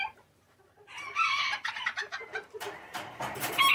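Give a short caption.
Several roosters crowing one after another.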